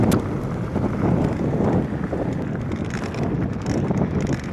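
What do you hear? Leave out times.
Wind buffeting the camera microphone over the rumble and rattle of mountain bike tyres on a loose gravel track at about 26 mph, with frequent small knocks and clatters from the stones.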